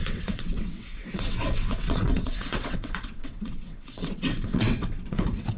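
A nylon tie-down strap being pulled and worked around a hand truck's tubeless tire: irregular rustling and scraping of webbing and hands on rubber, with a sharp click a little before the end.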